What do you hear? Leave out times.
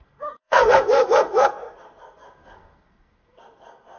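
Dog barking in short runs of a few barks, again and again.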